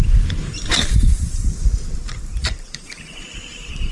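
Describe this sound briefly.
Uneven low rumbling of wind and handling noise on the microphone.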